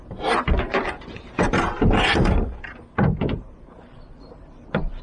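Irregular thuds and knocks on a van roof as a rigid solar panel is tipped up and moved and a person shifts about on the roof, with lighter clicks near the end.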